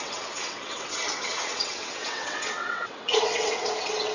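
Water poured in a steady stream from a glass jug into a pressure cooker of chickpea masala, running into the pot. The pour grows louder and brighter about three seconds in.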